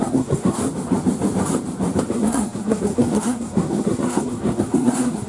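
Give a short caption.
Steam locomotive hauling the train at speed, heard from a carriage window just behind it: steady running noise of exhaust and wheels on the rails.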